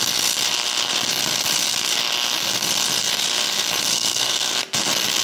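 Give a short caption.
Stick (shielded metal arc) welding with a 1/8-inch 5P Plus E6010 rod on AC.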